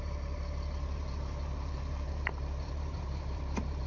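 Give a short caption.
Excavator diesel engine running steadily with its auger attachment working in rocky ground.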